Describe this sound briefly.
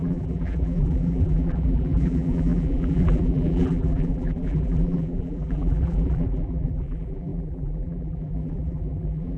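Airflow buffeting an action camera's microphone during a tandem paraglider flight: a loud, steady, low rumble of wind.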